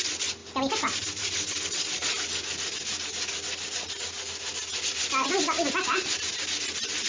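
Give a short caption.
Dry hand block sanding of polyester spray filler on a car door panel: sandpaper on a flexible sanding block rasping in quick back-and-forth strokes.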